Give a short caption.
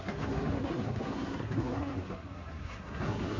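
Engine of an Argo Avenger 8x8 amphibious ATV running under load as the tracked machine crawls over creek-bed rock ledges.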